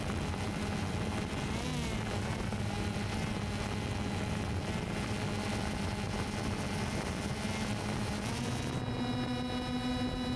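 DJI Phantom 2 quadcopter's motors and propellers buzzing steadily, heard close from the camera mounted on it, over a rush of prop wash. About nine seconds in, the pitch steps up as the drone climbs.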